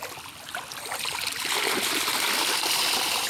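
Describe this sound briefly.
Fish splashing and thrashing inside a cast net as it is dragged through shallow muddy water, with water running out through the mesh.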